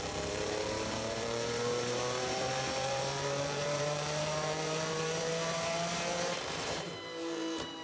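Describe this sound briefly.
Supercharged BMW E46 330ci's 3.0-litre M54 inline-six making two full-throttle pulls on a chassis dyno.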